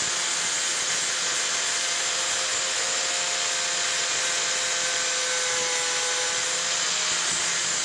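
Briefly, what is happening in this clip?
Handheld angle grinder running continuously while grinding a workpiece: a steady motor whine over a loud hiss, wavering slightly in pitch.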